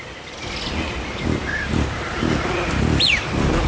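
Bird calls in forest ambience: a short faint chirp a little before halfway, then a clear chirp sliding downward about three seconds in, over uneven low background sound.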